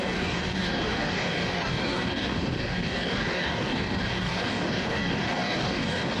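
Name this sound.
freight train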